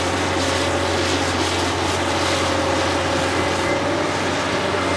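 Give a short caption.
Caterpillar 385C hydraulic excavator's C18 diesel engine and hydraulics running steadily under load through a loading cycle, with a constant whine.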